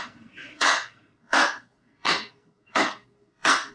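Body percussion in a steady beat: hands patting the thighs and clapping in a pat-pat-clap-clap pattern, six even strokes at about three every two seconds.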